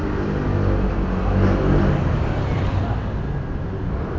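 Street traffic: a motor vehicle passes with a low engine rumble and tyre noise, loudest about two seconds in.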